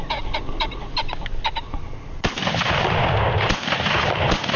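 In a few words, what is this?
shotgun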